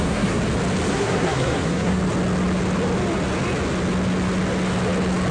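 Loud, steady rush of breaking surf and wind on the microphone, with a steady low engine-like drone under it and faint voices of people in the background.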